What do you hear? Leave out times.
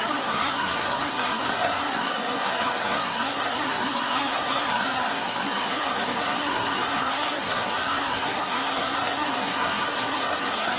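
Six-cylinder Bosch inline diesel injection pump running steadily on a calibration test bench, driven by the bench motor, with an even level throughout.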